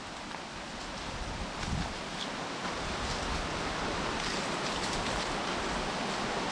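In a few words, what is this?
river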